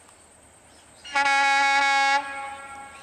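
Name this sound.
train horn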